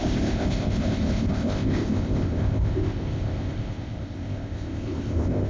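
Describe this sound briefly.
Freight cars of a BNSF manifest train rolling steadily past, a continuous rumble of steel wheels on rail with clickety-clack.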